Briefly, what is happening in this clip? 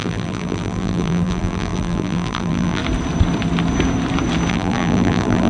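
Renault Trezor electric concept car driving past, mostly tyre and road noise.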